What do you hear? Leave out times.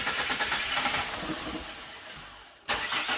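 The EL/EF Ford Falcon's engine, which has sat unstarted for about two and a half years, turning over and starting.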